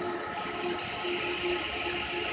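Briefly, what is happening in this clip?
Cordless drill running at a steady speed to drive a fiber blowing head, pushing air-blown fiber into its tube: a steady hiss with a faint hum that comes and goes.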